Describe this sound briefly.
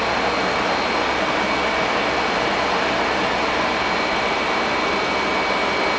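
Steady flight-deck noise of a Fokker 100 jet airliner in flight: a constant rush of air and engine noise with a thin, steady high-pitched whine over it.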